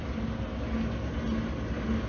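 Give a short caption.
Vector TF-156 roller compactor running under power: a steady mechanical hum with a faint regular pulse.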